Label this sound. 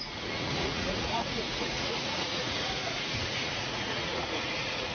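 steam train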